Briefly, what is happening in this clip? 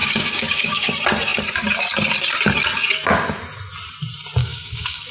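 Chopped onion sizzling in hot oil in a frying pan.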